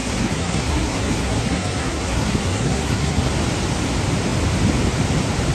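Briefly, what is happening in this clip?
Iguazú Falls waterfall roaring: a loud, even rush of falling water and spray from low to high pitches.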